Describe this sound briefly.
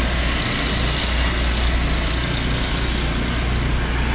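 Wind buffeting the microphone outdoors in a snowstorm's aftermath.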